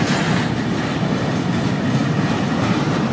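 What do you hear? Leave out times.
Double-stack intermodal freight train's container well cars rolling past close by: a steady rumble of steel wheels on rail with clickety-clack over the rail joints.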